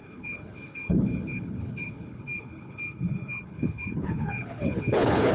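Car alarm set off by a nearby missile blast, beeping rapidly at about four high beeps a second, with a short falling whoop near the end. A sudden thud comes about a second in, and about a second before the end a loud rushing noise starts abruptly and drowns the alarm.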